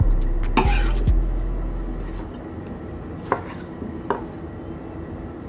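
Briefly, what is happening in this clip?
Chef's knife dicing cucumber on an end-grain wooden cutting board: about nine sharp, unevenly spaced knocks of the blade on the board.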